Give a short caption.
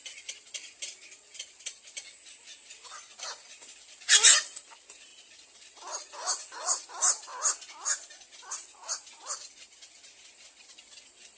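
Little egrets calling at the nest.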